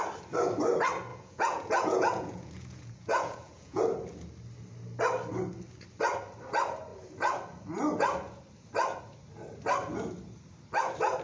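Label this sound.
dog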